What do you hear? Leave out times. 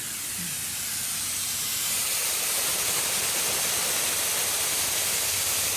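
CNC plasma cutting torch hissing as it cuts into a metal plate.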